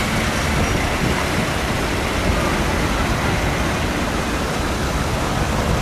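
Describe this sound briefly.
Mercedes-Benz Atego fire engine's diesel engine idling steadily, mixed with the rumble of road traffic.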